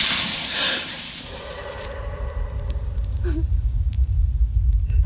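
A sudden loud hiss-like hit out of near silence, fading over about a second and a half. It gives way to a low rumbling drone that slowly builds, with held tones joining near the end.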